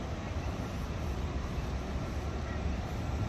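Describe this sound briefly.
City street traffic: a steady low rumble of buses and cars.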